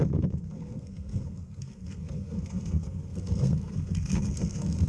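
Wind rumbling on the microphone, with a sharp knock right at the start and light clinks and rattles from a wire crab pot being handled.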